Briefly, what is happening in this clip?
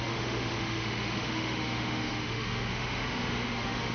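Diesel engine of a loaded Hino truck running steadily as it drives past, a low even hum over a haze of road noise.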